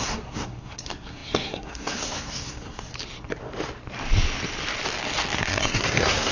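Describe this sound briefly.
A bite into a burger and chewing, with the burger's shiny paper wrapper crinkling and rustling in the hands.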